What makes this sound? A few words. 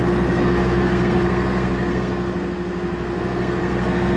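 diesel train engine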